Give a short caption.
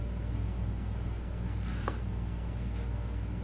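Steady low machine hum.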